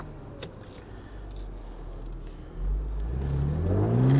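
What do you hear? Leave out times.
2014 Audi S5's supercharged 3.0-litre V6 being revved in park.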